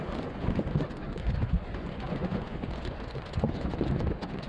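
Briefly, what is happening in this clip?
Small waves slapping and splashing against the side of a fishing boat's hull, with scattered sharp knocks and taps.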